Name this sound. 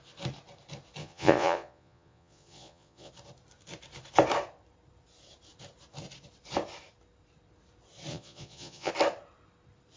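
knife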